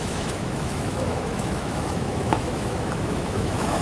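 Steady hiss of gentle lagoon water lapping at the shore, with one sharp click about two and a half seconds in.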